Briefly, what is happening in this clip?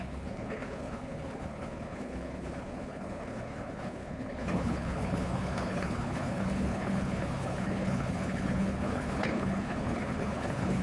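Kato hydraulic excavator's diesel engine running steadily.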